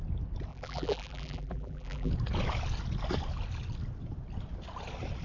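A hooked queenfish thrashing at the surface beside a kayak, splashing several times, over a steady wind rumble on the microphone.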